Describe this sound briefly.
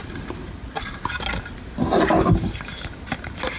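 Clear plastic display stand and a small replica shield being handled and fitted together: scattered light clicks and taps of hard plastic.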